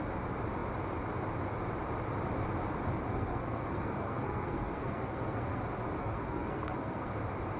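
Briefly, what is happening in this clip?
Steady road and engine noise of a car driving at highway speed, heard from inside the cabin.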